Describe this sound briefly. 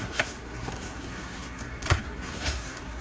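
2020 Bowman Mega Box packaging and baseball card packs being opened and handled by hand: scattered crinkles, rustles and small snaps.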